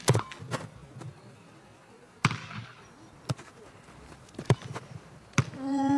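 Sharp thuds of a soft soccer ball, pumped to only 9 psi, being kicked and caught: about six knocks, the loudest about half a second in and about four and a half seconds in. A short vocal shout near the end.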